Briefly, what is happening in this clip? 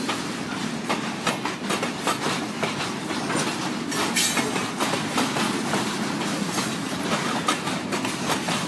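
Freight train hopper cars rolling past close by: a steady rumble of steel wheels on rail, with irregular clicks as the wheels cross rail joints.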